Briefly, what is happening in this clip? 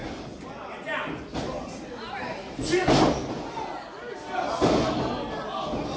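Wrestling ring impacts.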